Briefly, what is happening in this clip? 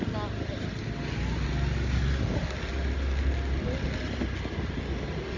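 Steady low rumble of a moving motorcycle on a street, with faint voices breaking through now and then.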